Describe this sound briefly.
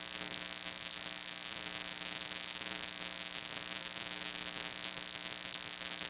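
Steady electrical hum with many overtones under a strong, even hiss. It does not change at all, and no voice comes through it.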